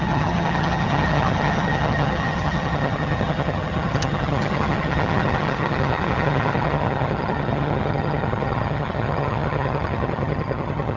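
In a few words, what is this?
helicopter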